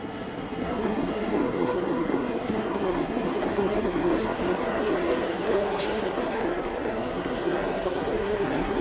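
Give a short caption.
A New York City subway train rolls into an underground station and slows alongside the platform: a loud, steady rumble of steel wheels on rail, with a whine falling in pitch as it slows.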